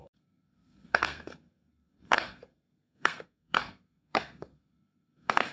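Silicone bubbles of a rainbow dinosaur pop-it fidget toy being pressed in, each giving a sharp, short pop, about one a second with a quick pair near the end.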